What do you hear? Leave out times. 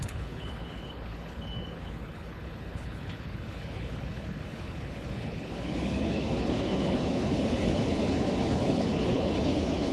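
Firefighting helicopter starting up.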